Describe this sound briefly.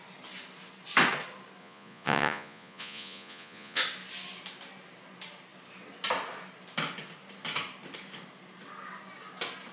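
Kitchen handling clatter: a blender jar being fitted to its base and tins of tomatoes knocked and set down on a worktop. It comes as scattered separate knocks and clinks over a steady low hum.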